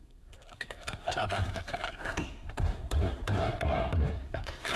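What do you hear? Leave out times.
Large kitchen knife sawing and cutting through raw rabbit meat on a wooden cutting board: rasping strokes and repeated knocks of the blade on the wood.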